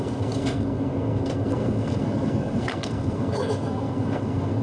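Steady low hum of a convenience store's ambience, with a few light clicks and rustles of snack packaging being handled.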